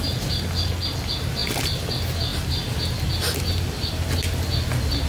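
High, even chirping repeated about four times a second, over a steady low hum, with a few faint clicks.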